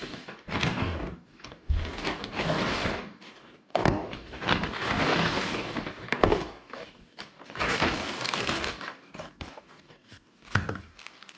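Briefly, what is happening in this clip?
Paper takeout bag rustling and crinkling as food is pulled out of it, with knocks of items set down on the table.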